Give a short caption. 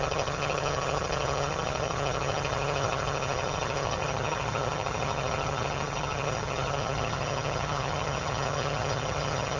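Kohler 17 hp diesel engine on a Wood-Mizer LT15 sawmill running steadily at an even speed.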